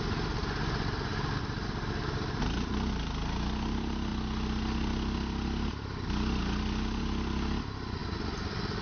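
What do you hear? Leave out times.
Small lawn tractor engines running hard under load as one mud-stuck garden tractor is towed out by rope.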